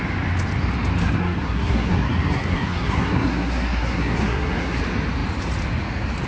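Steady rumble of road traffic, swelling about two seconds in as a vehicle passes and then easing off.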